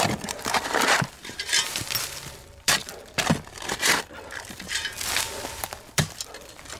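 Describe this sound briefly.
Shovel digging into earth.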